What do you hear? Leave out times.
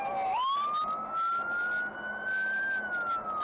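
Fire engine siren wailing.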